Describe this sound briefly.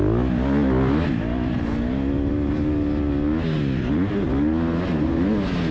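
Motocross bike engine heard close-up from onboard, revving up and dropping back over and over as it is ridden hard around a dirt track and shifted through the gears.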